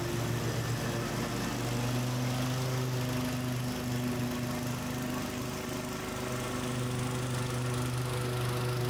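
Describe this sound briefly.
Kohler Command Pro CV224 single-cylinder engine on a Toro Timemaster push mower running steadily under load, mulching long (about 8 inch) grass. It holds its speed without bogging down.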